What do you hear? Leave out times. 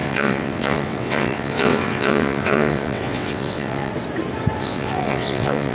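Wet laundry being flapped and snapped out while hung on a clothesline.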